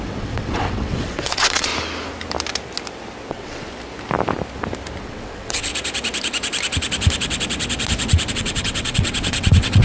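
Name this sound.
3D pen motor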